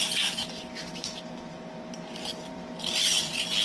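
Hands rubbing and pressing cardstock as tape is laid onto it: a papery rubbing rustle in two spells, at the start and again about three seconds in, with a sharp tick about a second in.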